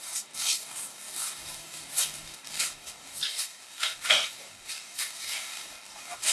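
Thin clear plastic bag crinkling and rustling in the hands as a small appliance part is unwrapped from it, in irregular crackles, a few sharper than the rest.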